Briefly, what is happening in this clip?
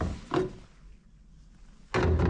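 Small bar fridge being handled: a series of light knocks and clinks as the cans and bottles in its door are moved.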